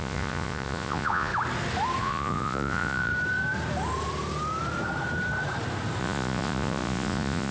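Vehicle siren sounding a series of rising whoops, each climbing in pitch and then holding for a second or two, after a few short chirps, over steady noise.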